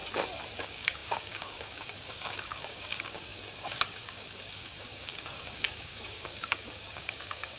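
Close-up eating sounds of a person eating a thali by hand: chewing, with scattered crisp clicks and crackles, the sharpest about four seconds in.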